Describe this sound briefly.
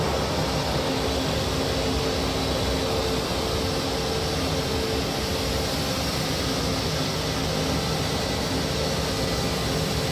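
Jet engines of an Airbus A320neo-family airliner idling at close range: a steady, loud hiss with a low, slightly wavering hum.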